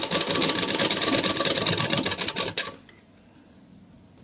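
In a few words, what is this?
sewing machine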